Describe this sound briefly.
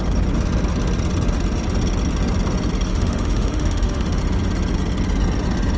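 Sailing yacht's engine running steadily under motor: a continuous low rumble.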